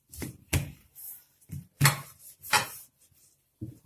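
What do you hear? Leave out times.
Hands rolling a layered sheet of paratha dough into a tight log on a round stone rolling board: soft rubbing with irregular knocks and thumps.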